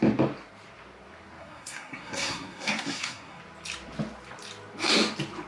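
A glass set down on the table with a knock, then a fork scraping, cutting and tapping on a paper-lined metal baking tray. The scrapes and knocks come in short bouts, the loudest near the end.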